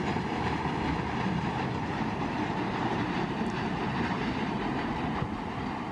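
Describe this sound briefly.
Freight train of tank wagons rolling past.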